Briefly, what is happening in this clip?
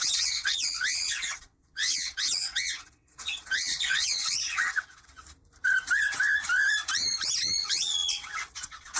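Cockatiels chattering and squawking in a busy run of short chirps and harsh calls, with brief pauses. These are cockatiel mating calls, meant to bring a pair into breeding condition.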